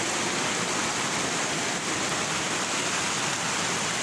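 Steady roar of the Pemali river in flood: a dense, even rush of fast, high water with churning waves.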